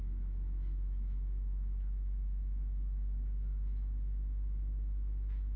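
Cabin noise of a taxiing Boeing 777-300ER: a steady low rumble and hum from its GE90-115B turbofan engines at low taxi thrust, heard through the fuselage, with a few faint light ticks.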